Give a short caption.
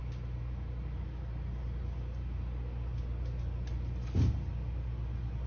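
A steady low hum from a running machine, with scattered clicks and knocks from fiber splicing tools being handled.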